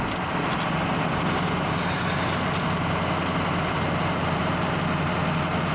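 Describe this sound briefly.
Car engine hum and road noise heard from inside the cabin while driving, steady.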